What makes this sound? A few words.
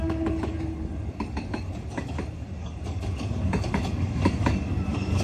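train horn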